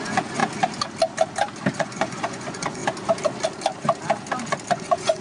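Metal spatula clanking rapidly and rhythmically on a flat iron griddle, about six ringing strikes a second, over a steady low hum.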